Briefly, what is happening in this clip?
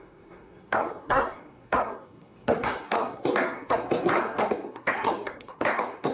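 Slow clap.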